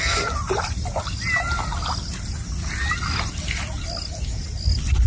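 A hooked fish thrashing at the water's surface, splashing loudly right at the start. After that, faint chirping calls and a low thump or buffet near the end.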